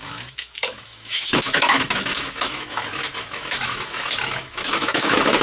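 Beyblade Burst spinning tops clattering and clashing in a plastic stadium, a second top launched with a ripcord about one and a half seconds in, then many sharp knocks and scraping as they collide. The battle ends in a burst, one top knocked apart into pieces.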